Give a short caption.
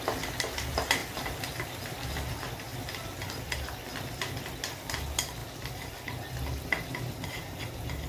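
Ketchup-based sweet-and-sour sauce scraped from a bowl into a frying pan of sautéed vegetables and pineapple, the pan sizzling steadily; a spatula makes many short clicks and scrapes against bowl and pan as the sauce is stirred in.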